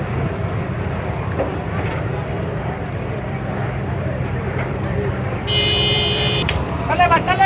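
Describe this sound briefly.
Livestock-market background of voices and vehicle engines running.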